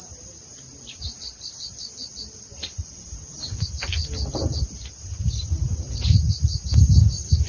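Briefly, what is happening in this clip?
Insect chorus.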